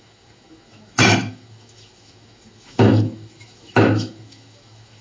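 Meat cleaver chopping three times through cooked poultry into a thick wooden chopping board, each chop a sharp knock that dies away quickly. The chops come about a second in, at three seconds and at four seconds.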